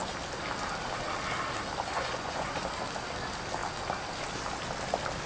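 Large aluminium pot of feijoada, black beans with pork cuts, boiling uncovered: a steady bubbling with scattered small pops.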